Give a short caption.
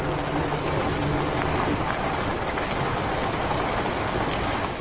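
Subaru Outback wagon driving on a gravel road: engine running and tyres rolling over gravel.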